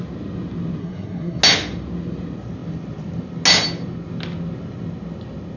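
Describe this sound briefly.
A hand hammer striking a wooden-handled chisel held on a hot axe blade.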